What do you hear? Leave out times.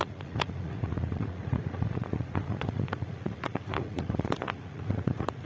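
Rain falling on a car's roof and windscreen, heard from inside the cabin as a dense patter of rapid drop ticks. Underneath is the steady low rumble of the car driving on a wet road.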